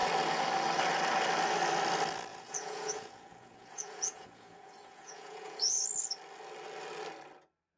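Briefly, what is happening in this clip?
Drill press motor running while its bit bores into a wooden rod.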